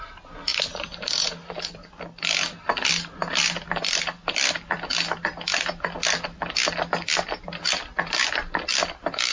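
Socket ratchet clicking in quick back-and-forth strokes, about two a second, as it runs the cylinder head nuts down onto a scooter engine's head.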